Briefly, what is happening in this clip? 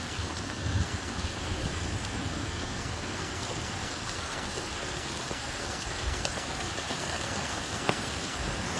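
Heavy rain falling steadily on a camper's roof, heard from inside as a continuous patter with scattered single drops ticking.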